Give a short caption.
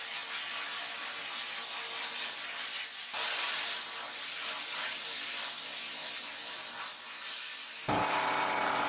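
Handheld sandblast gun in a blast cabinet hissing steadily as it blasts rust off a steel blowtorch body.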